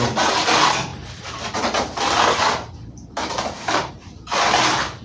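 A plaster trowel scraping and rubbing wet cement plaster across a concrete hollow-block wall, in about six rasping strokes of under a second each with short pauses between them.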